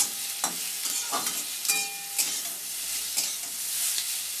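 Boiled potato pieces sizzling in hot oil in a metal kadai over a medium-high flame, stirred and tossed with a flat metal spatula that scrapes and clinks against the pan about twice a second, with a short metallic ring about two seconds in.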